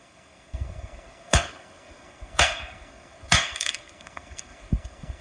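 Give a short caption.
Hatchet splitting firewood.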